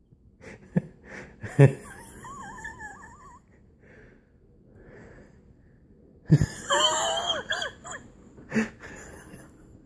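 A cat at play with a dangled toy: a few sharp knocks and thumps, and high, wavering squeaky sounds, one starting about one and a half seconds in and another about six and a half seconds in.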